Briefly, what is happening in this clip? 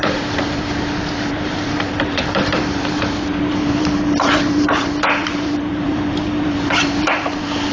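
Chef's knife mincing garlic on a plastic cutting board: irregular clusters of quick knife taps against the board with pauses between them, and the blade rubbing as it gathers the minced garlic back together. A steady low hum runs underneath.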